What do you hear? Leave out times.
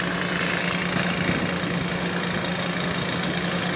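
Steady low mechanical hum of a running motor, like an engine idling.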